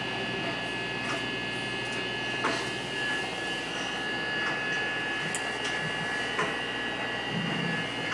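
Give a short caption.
Steady hum with two high steady tones inside a ship's cabin, with about four faint sharp cracks spread through it: distant gunfire from shore guns, muffled by the closed window.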